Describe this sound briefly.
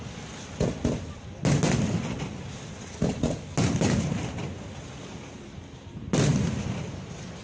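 Aerial fireworks shells bursting overhead: about fifteen sharp bangs at irregular intervals, several in quick pairs, each trailing off in a fading echo.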